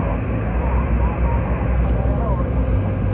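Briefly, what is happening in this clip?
Steady engine and road rumble inside the cabin of a moving UV Express passenger van. Faint voices or a radio can be heard under it.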